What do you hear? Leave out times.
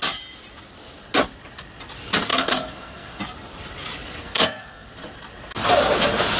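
Thin brass and copper sheets and a metal tank frame being handled and set down, giving irregular clanks and clinks, some with a short ring.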